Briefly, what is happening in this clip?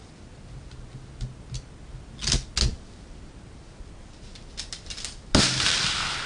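Ruger American bolt-action rifle in .308.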